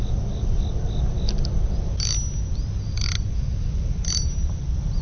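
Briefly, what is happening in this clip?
Piscifun Flame spinning reel being worked after a cast.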